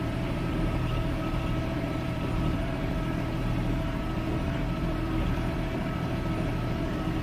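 Kubota L3560 compact tractor's diesel engine running at a steady pitch as the tractor drives slowly, heard from the operator's seat.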